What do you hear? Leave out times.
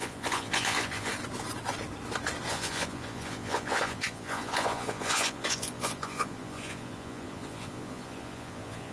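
Small cardboard product box being opened and handled with cotton gloves: scattered taps, clicks, scrapes and rustles of paperboard as the flaps are opened and the contents slid out.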